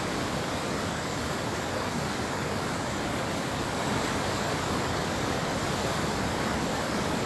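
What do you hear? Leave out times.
Whitewater rapid pouring over a rocky drop: a steady rush of water.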